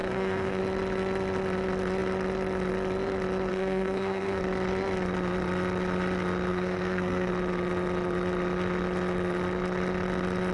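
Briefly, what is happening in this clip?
An RC model airplane's motor and propeller running steadily, heard from a camera on board the plane.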